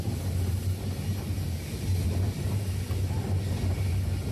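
Steam tank locomotive on the move, heard from on board: a steady low rumble with uneven pulsing.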